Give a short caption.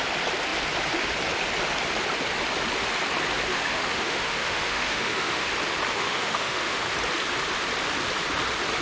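Shallow stream running over pebbles and rocks below a small waterfall.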